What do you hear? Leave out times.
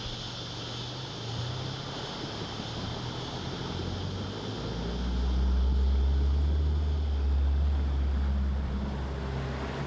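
Isuzu 4WD wading through a flooded river: its engine running under load with water rushing and sloshing around the wheels.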